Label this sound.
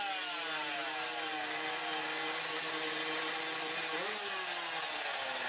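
motorcycle engine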